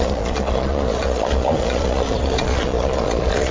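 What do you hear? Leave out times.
A large-scale garden railway train rolling past, its wheels clicking over the rail joints with a light rattle of wagons.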